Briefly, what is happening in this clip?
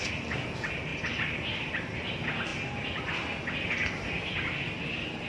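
Birds chirping and calling in a steady background chorus, with scattered light clicks and knocks.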